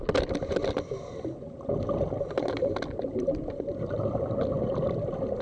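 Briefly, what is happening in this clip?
Scuba diving heard through an underwater camera: a steady muffled water rumble.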